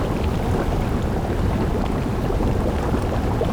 São Miguel-Azores-Portugal, Caldeira Velha, Fumarola-natural boilling water